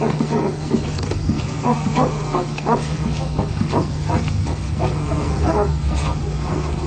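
A litter of newborn flat-coated retriever puppies squeaking and grunting in short, frequent calls, over a steady low hum.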